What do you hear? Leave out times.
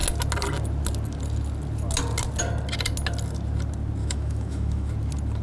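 Light metallic clicks and jingles as cable connectors are fitted and cables handled at the base of a tripod-mounted satellite terminal.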